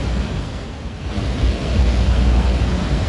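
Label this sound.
wind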